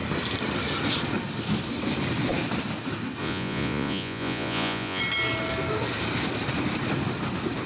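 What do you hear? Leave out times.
Freight train wagons rolling past at close range, their steel wheels rumbling and clattering over the rails without a break.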